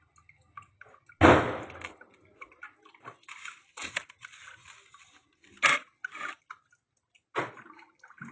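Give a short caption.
Raw pork pieces in a metal pan giving scattered small crackles, pops and wet sounds.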